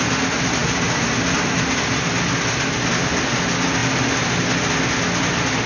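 Steady machinery hum with an even hiss, unchanging throughout.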